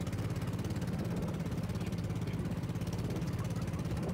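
Small motorboat's engine running steadily under way, a loud even drone with a fast pulsing beat, over the hiss of wind and water.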